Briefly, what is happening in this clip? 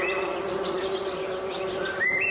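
Honeybees foraging in laburnum blossom make a steady busy drone, while a Eurasian blackbird sings above in about four separate warbling phrases with pauses between them.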